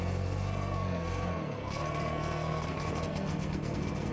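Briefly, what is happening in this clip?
Gas backpack leaf blower engine sputtering in several short bursts.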